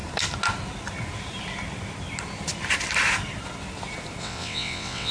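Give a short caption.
A plastic bottle being handled while a rubber balloon is stretched over its neck: a few sharp clicks and taps.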